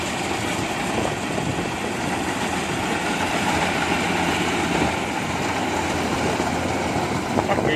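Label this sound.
combine harvester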